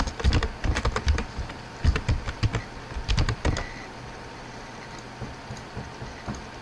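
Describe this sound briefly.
Typing on a computer keyboard.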